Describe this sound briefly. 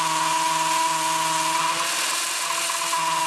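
JCB 21-18CD 18 V cordless combi drill running at a steady speed in long drilling runs.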